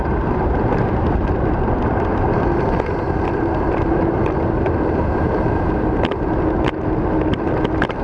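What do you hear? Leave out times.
Steady rush of wind over the camera microphone mixed with tyre noise on asphalt from a bicycle descending a paved road fast, with a few sharp clicks from bumps in the road.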